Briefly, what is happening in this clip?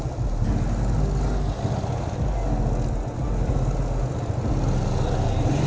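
Motorcycle engine running at low speed and slowing into stopped traffic, heard from the rider's own bike, with a steady rush of road and wind noise.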